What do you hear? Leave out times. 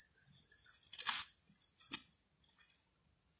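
Footsteps crunching through dry leaves and brushing against dry twigs and branches, in irregular crackling rustles with short pauses.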